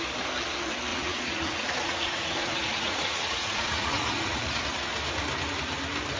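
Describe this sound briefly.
Electric American Flyer S gauge toy trains running on layout track: a steady mechanical whir from the motors with the rumble of wheels on the rails, gradually getting louder.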